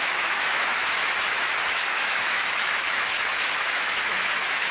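A large theatre audience applauding steadily and loudly, with some cheering.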